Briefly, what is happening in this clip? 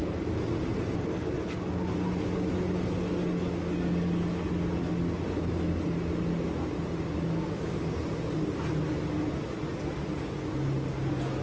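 Steady rumble of Indian Railways passenger coaches rolling past close by on the next track, wheels running on the rails, with a low steady hum underneath.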